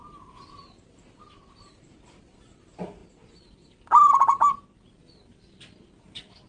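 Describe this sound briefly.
Zebra dove cooing.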